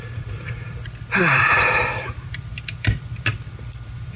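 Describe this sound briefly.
Small scattered clicks of a lock pick and tension wrench working the pins of a pin-tumbler lock.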